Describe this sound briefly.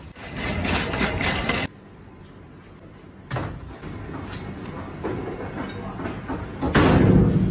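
A large whole fish dropped onto a cutting board on a steel prep counter.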